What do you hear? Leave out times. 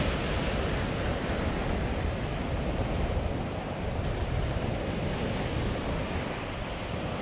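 Small Black Sea waves breaking and washing up a pebble beach: a continuous surf wash that swells and eases as each wave comes in, with a low wind rumble on the microphone.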